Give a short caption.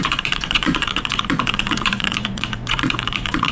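Continuous fast typing on a Bauer 2 mechanical keyboard: lubed Auralite switches in an aluminium plate under GMK keycaps, a dense, steady run of keystrokes without a break.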